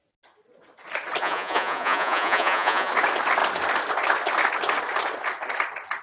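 Audience applauding, building up about a second in and tailing off near the end.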